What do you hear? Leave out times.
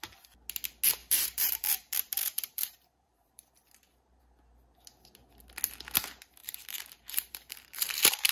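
Crinkling and tearing of the plastic wrapper on a Mini Brands capsule ball, with clicks and rustles as the capsule is pried open and its segments are unfolded. The sounds come in several bursts with quiet gaps between.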